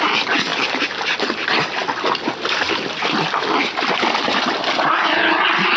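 Water splashing and churning as a Jack Russell terrier in a life vest paddles around an inflatable backyard pool.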